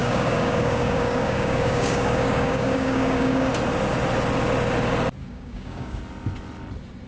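Loud, steady jet-aircraft noise on an airport apron: a whine held on one pitch over a rumble. About five seconds in it cuts off suddenly to the much quieter hum inside an aircraft cabin, with a few faint knocks.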